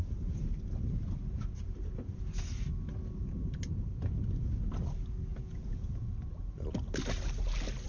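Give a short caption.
Low rumble of wind and water around a small fishing boat, with scattered clicks and knocks from gear being handled on deck.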